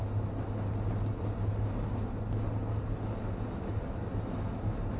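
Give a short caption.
Inside the cab of a 1952 Ford F1 pickup cruising on the highway while towing a loaded trailer: a steady engine drone with tyre and wind rumble.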